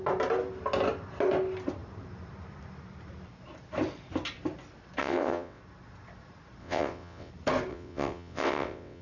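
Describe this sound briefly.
Irregular clicks, knocks and clatter of hard plastic and metal parts being handled and fitted on a Predator 212cc go-kart engine as its fuel tank is set in place.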